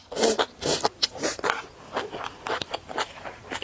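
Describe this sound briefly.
Close-miked eating.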